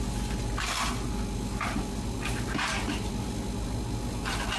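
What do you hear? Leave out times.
Scattered, irregular light taps and clicks on a hardwood floor from a baby's hands patting the boards and handling small snack crackers.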